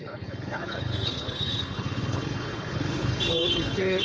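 Street traffic: a vehicle engine runs close by and grows louder, then a horn honks near the end.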